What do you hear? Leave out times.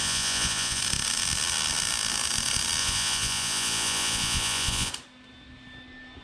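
MIG welder arc crackling steadily as a weld bead is laid on steel frame plates.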